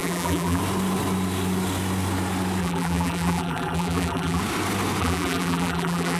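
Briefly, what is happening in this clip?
Kubota DC-70 rice combine harvester's diesel engine running steadily under load as the machine cuts rice, a constant low drone.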